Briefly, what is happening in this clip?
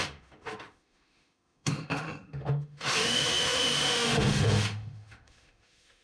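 DeWalt cordless drill drilling into a small metal bracket piece in two runs.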